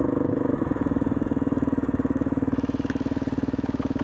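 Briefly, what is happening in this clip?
SWM RS500R enduro motorcycle's single-cylinder four-stroke engine running continuously under a riding load, its note rising and falling as the throttle is worked.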